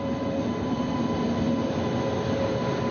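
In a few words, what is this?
electric locomotive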